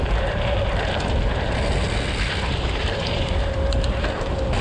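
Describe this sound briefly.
A mountain bike rolling along a dirt trail, its tyre noise under wind buffeting the microphone.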